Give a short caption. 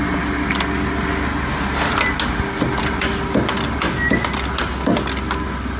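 Sharp metallic clicks and clinks over a steady mechanical hum.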